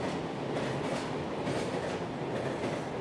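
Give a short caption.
A long container freight train passing at speed with a steady rumble of wheels on rail.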